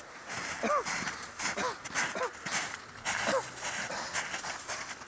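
Footsteps crunching through snow, with short, single rising-and-falling voice-like calls about every second over them. A man starts talking near the end.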